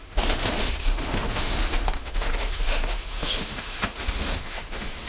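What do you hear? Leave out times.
Trash being rummaged through by hand in a dumpster.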